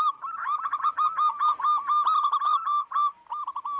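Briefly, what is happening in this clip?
Zebra dove (perkutut) cooing: repeated phrases of rapid, rolling staccato coos, separated by short pauses.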